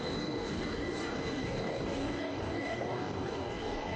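London Underground train at the platform, its motor whine rising slowly and steadily in pitch as it gathers speed, over steady rumbling train noise.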